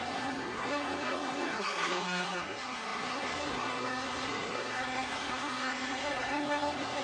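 Truck air horns sounding together in a long, loud multi-tone chord, the notes changing about one and a half and two and a half seconds in.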